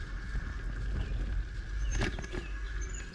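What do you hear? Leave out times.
Mountain bike riding over a dirt singletrack: a constant heavy rumble of wind buffeting the microphone and tyres rolling on dirt, broken by sharp rattles and knocks from the bike jolting over bumps and roots.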